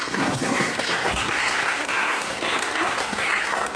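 Audience applauding, a steady, dense clapping that holds throughout.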